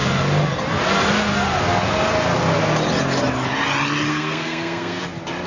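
A small classic saloon car's engine revving hard as it pulls away, with a burst of tyre squeal, then the pitch climbing slowly as it accelerates off.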